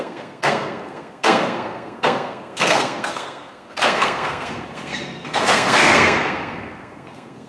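Heavy sliding steel cell doors, worked together by a lever-operated locking mechanism, clank in a rapid series of metallic impacts as they slide shut. The loudest slam comes about five and a half seconds in and rings on in a long echo.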